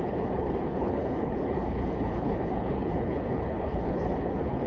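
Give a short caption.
Steady low rumble and hiss inside a car's cabin.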